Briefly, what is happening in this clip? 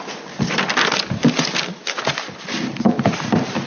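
Irregular knocks, clicks and rustling of people moving and handling things in a small hall.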